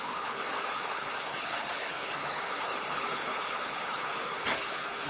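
Handheld hair dryer running steadily, a constant rush of blowing air with a faint steady whine.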